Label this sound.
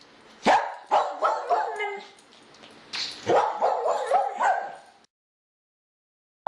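dog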